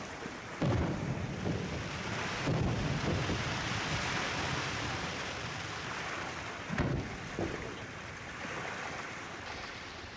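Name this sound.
fireworks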